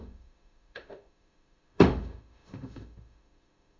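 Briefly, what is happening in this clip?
Plastic glove box knocking against the edges of its cutout in a painted boat console as it is shoved from side to side to mark its position.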